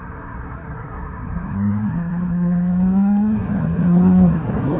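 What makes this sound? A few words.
car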